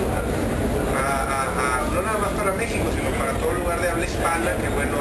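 Men talking in Spanish over a steady low rumble.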